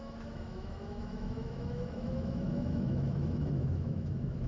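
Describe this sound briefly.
SkyTrain car heard from inside at the front. It hums steadily at standstill.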